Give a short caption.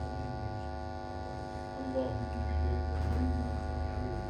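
Steady electrical mains hum, a buzz of many even tones, with faint low murmuring voices.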